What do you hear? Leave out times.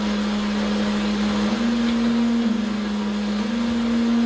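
Theatre sound cue: a steady rushing noise swells up, and over it a low sustained tone plays a slow phrase of held notes stepping downward.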